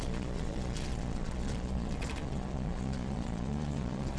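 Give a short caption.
Heavy motorhome driving on the road: a steady engine and road hum whose pitch drifts up and down with speed.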